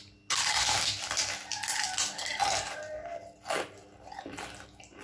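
Crispy deep-fried chicken wontons crunching as they are bitten and chewed. There is a loud crunch about half a second in, then a few softer crunches that fade away.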